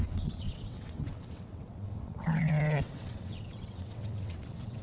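A Zwartbles sheep bleats once, a loud half-second call about two and a half seconds in.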